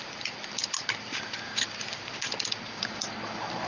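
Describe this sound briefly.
Clear stamps and their plastic carrier sheet being handled: faint, scattered light clicks and crinkles.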